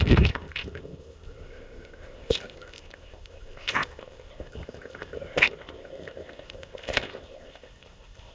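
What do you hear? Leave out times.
Muffled underwater sound heard through a camera housing: bubbles gurgling over a low rumble of moving water, with a few sharp clicks now and then.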